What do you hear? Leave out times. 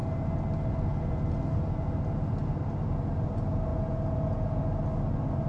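Mercedes-Benz O405NÜ bus under way, its engine and drivetrain running steadily as a strong low hum.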